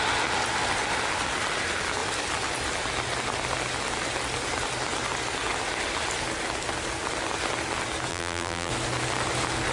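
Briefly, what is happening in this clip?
Heavy rain falling steadily on the airfield.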